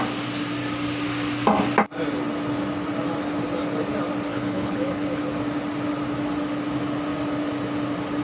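Steady machinery hum in a factory shed, an even noise with one constant low drone. There is a short clatter and a momentary dropout about one and a half seconds in.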